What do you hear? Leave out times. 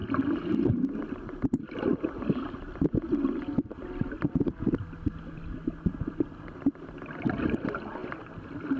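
Muffled underwater sloshing and rumble picked up by a submerged camera, broken by many irregular knocks and bumps.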